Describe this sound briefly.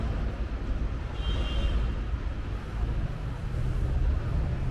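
Busy city-street traffic: cars and double-decker buses running and passing close by, a steady rumbling noise.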